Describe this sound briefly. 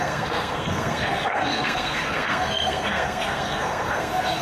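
Birds chirping in the background with short high calls, and a couple of brief knocks.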